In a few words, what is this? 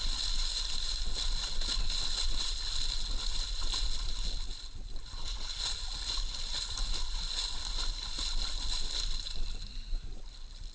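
water splashing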